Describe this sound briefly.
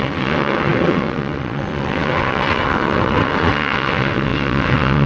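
Airbus A321's CFM56 turbofan engines at takeoff power.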